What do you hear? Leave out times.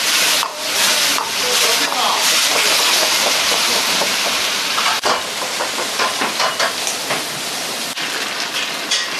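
Food sizzling in a hot wok while a metal ladle stirs it, with repeated irregular clanks and scrapes of the ladle against the wok.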